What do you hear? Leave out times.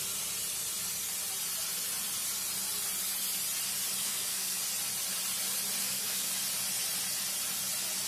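Hammer-mill grinder running at full speed while grinding maize kernels into feed meal, with its hammers spinning at about 3000 rpm. A loud, continuous hiss of grain being shattered sits over a steady machine hum.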